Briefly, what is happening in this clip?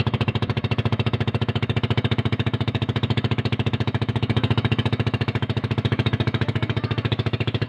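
Small motorboat engine running steadily at speed, one constant pitch with no change in engine speed.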